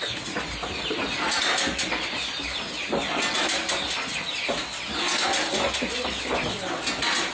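Goats feeding at a metal headlock feed rack: scattered irregular knocks and rattles, with birds chirping and clucking among them.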